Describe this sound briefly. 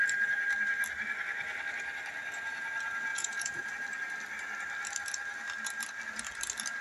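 Model train cars rolling along the track.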